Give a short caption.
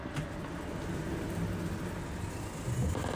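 Inside a Flexity tram standing at a stop.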